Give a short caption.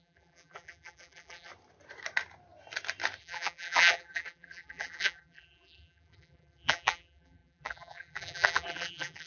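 Plastic toy fruits being cut with a plastic toy knife on a plastic cutting board: sharp clicks and taps of hard plastic, with short rasping rips as the Velcro-joined halves are pulled apart.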